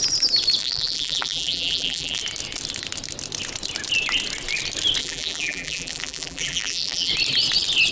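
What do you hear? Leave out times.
Small birds chirping, short twittering and trilled phrases following one another, over many faint ticks.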